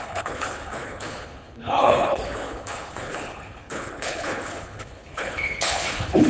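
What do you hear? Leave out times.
Table tennis rally: a ping-pong ball clicking repeatedly off the paddles and the table, with voices in the room at times.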